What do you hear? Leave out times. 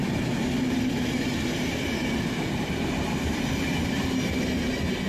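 Passenger train coaches rolling past at speed through a station: a steady rumble of wheels on rail with a low hum that swells and eases slightly.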